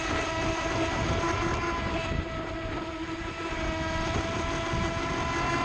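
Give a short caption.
AquaCraft MiniMono RC speed boat running under power, heard from a camera on its cowling: the electric motor and propeller make a steady whine over rough water rush.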